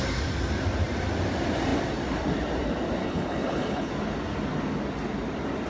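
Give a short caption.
Amtrak passenger train passing through a station behind a diesel locomotive.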